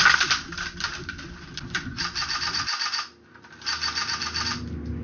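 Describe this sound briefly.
Airsoft guns firing on full auto.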